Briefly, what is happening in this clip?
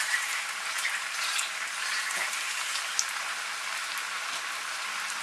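Bread-and-spinach vadas sizzling as they fry in hot oil over a high gas flame: a steady hiss with scattered pops and crackles.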